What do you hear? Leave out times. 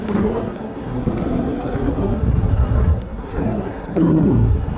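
Mountain bike rolling fast down a dirt and gravel trail: tyres on loose ground, the bike rattling over bumps, and wind on the microphone, with several louder knocks from landings and rough patches.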